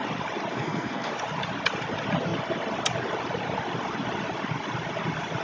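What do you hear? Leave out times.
Steady background hiss with scattered soft clicks of computer-keyboard typing.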